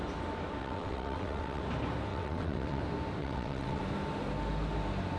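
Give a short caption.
Heavy machinery running steadily.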